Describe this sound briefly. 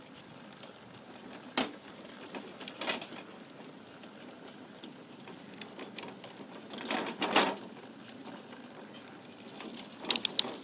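Go-kart rattling as a pit bull pulls it along, with sharp knocks and clatters a few times.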